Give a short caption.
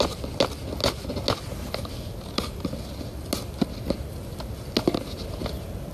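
Cardboard box being pried open by hand.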